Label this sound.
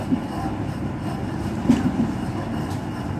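background rumble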